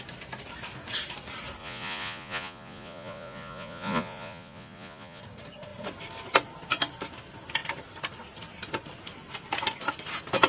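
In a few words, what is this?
water splashing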